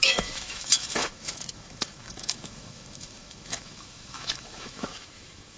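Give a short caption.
A steady hiss.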